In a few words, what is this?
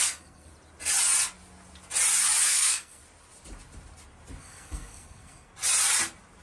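spray foam gun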